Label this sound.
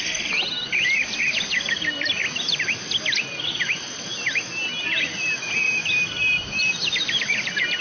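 birds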